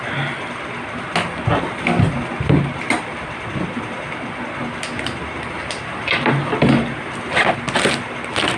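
Scattered plastic clicks and knocks as a chin mount for an action camera is handled and pressed into place on an EVO motorcycle helmet's chin. One sharper knock comes about three seconds in, and a quick run of clicks follows near the end.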